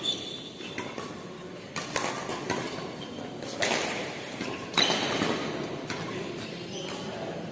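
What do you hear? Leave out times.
Badminton doubles rally.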